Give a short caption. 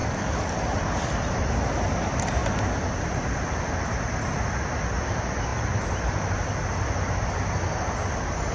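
Steady outdoor rumble and hiss.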